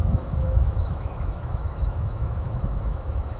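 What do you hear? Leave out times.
Steady, high-pitched chorus of insects such as crickets, droning on without a break, over a low rumble.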